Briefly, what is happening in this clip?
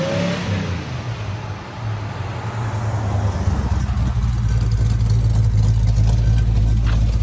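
1970 Dodge Super Bee's 440 V8 rumbling loudly as the car drives by at low speed.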